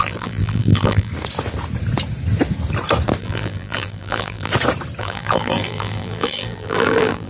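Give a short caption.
Pig offal being rubbed and squeezed by hand with lime and salt in water, making irregular wet squelches, sloshes and small clicks.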